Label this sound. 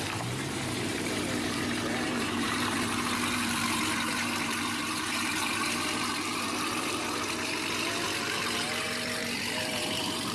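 car engine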